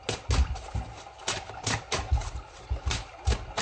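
Tarot cards being handled at a table, pulled from the deck and flipped: a string of about ten irregular sharp taps and flicks.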